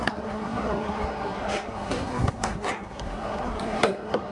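Scattered metal clanks and knocks from tools and parts being handled on a steel welding bench, the sharpest about two and a half seconds in and again near the end, over a steady low hum.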